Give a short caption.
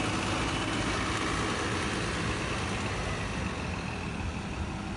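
Nova Bus LFS city bus standing at a stop with its engine running in a steady low rumble.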